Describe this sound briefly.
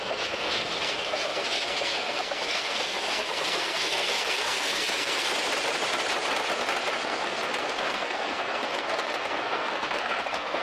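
Unrebuilt Bulleid Battle of Britain class three-cylinder 4-6-2 steam locomotive working hard with a train, with a rapid run of exhaust beats.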